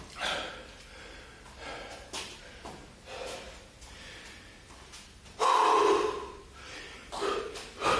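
A man breathing hard and gasping from exertion, in a series of separate heavy breaths. One loud gasp comes about five and a half seconds in, followed by two more sharp breaths near the end.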